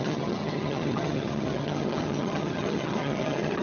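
Kalka–Shimla narrow-gauge toy train carriage running, a steady running noise broken by irregular clacks from the wheels and carriage.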